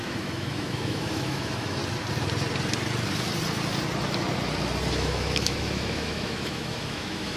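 Steady traffic noise from passing road vehicles, with a low rumble that swells about halfway through and a few faint clicks.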